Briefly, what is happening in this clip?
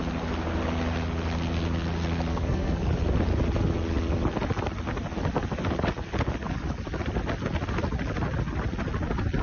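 Helicopter hovering, its rotor and engine making a steady drone, heard from the open cabin door.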